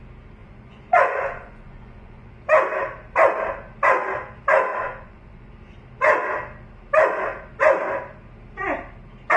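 A yellow Labrador-type dog barks at its own reflection in a mirror: about ten sharp barks in irregular bunches of one to three, each fading briefly in a small hard-floored room.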